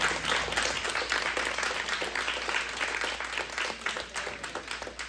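A small group of about ten people applauding with hand claps, dying away near the end.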